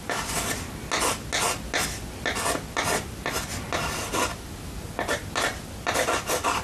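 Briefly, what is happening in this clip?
Pen writing by hand: faint, short, irregular strokes.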